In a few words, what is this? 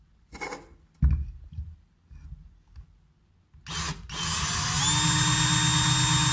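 drill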